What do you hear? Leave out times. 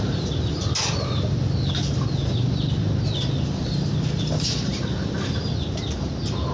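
Chickens clucking and small birds chirping over a steady low hum.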